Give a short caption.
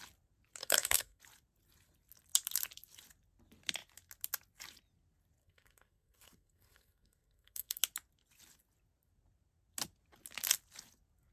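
Hands squeezing and kneading a watery, jiggly milky-clear slime, making irregular sharp clicks and pops as air pockets in the slime burst.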